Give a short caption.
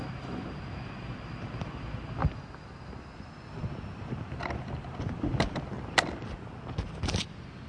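Steady low outdoor rumble.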